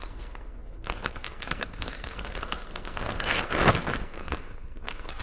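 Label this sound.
plastic bag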